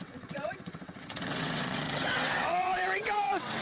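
Small go-kart engine running and speeding up as the kart pulls away across grass, getting louder about one and a half seconds in. A person shouts a long "ah" near the end.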